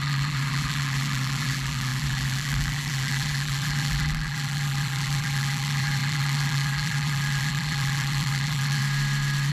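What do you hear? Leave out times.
Motorcycle engine running at a steady cruise, with wind and road noise rushing over the bike-mounted camera.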